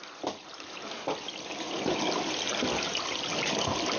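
Water trickling, growing louder over the first two seconds, with a few short faint knocks.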